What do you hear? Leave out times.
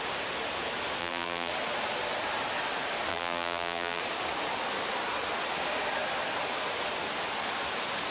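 Steady rushing of the Cloud Forest dome's tall indoor waterfall, heard at a distance, with faint voices of other people now and then.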